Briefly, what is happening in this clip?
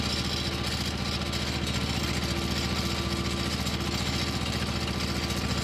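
Ursus C-330M tractor's two-cylinder diesel engine running steadily under load, pulling a plough through the soil.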